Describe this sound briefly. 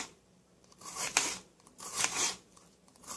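Kitchen knife slicing raw bitter melon very thin on a plastic cutting board.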